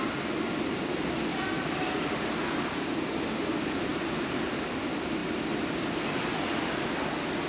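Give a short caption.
Steady, continuous rushing noise from an indoor rolling ski slope, its motor-driven carpet belt running with skis sliding on it.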